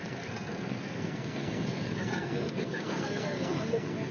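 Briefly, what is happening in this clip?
Steady rush of wind buffeting a handlebar-mounted camera's microphone as a Decathlon Triban RC 100 road bike is ridden at speed, mixed with tyre and road noise and passing city traffic.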